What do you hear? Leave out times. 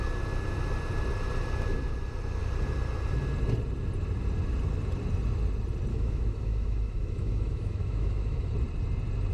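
Light single-engine propeller airplane's piston engine running at idle, with steady rushing airflow, through touchdown and the landing rollout.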